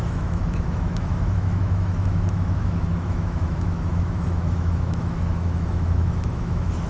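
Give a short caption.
A steady low mechanical hum with a few faint ticks over it.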